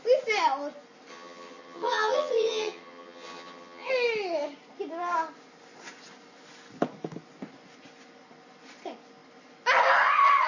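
Young children's wordless vocal sounds (cries, squeals and shouts) in short bouts. A few light knocks come in the middle, and a loud shout comes near the end.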